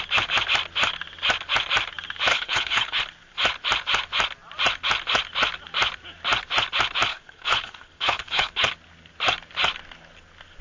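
Airsoft rifle fired semi-automatically in quick succession, a fast string of sharp snapping shots about three or four a second, with two short pauses and stopping shortly before the end.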